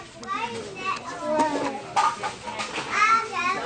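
Young children's high-pitched voices chattering and calling out while they play, with a few light knocks.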